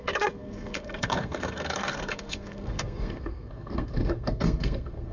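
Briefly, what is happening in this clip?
Small metal tools and hardware clinking and rattling, with many sharp clicks, as a socket is handled and the circuit board's hex standoffs are unscrewed.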